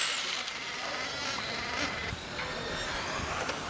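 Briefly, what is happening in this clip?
1/10-scale electric RC race cars with brushless motors whining as they run around the track, with faint rising and falling pitch as they speed up and brake.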